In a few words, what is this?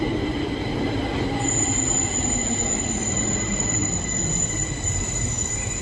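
subway train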